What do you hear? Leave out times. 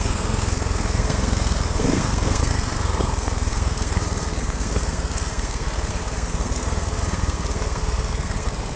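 Trials motorcycle engine running at low revs while riding a rough dirt trail, with heavy low rumble.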